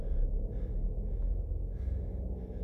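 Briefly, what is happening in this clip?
A low, rumbling suspense drone swelling under a tense scene.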